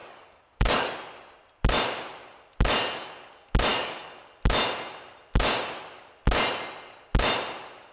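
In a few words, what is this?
pistol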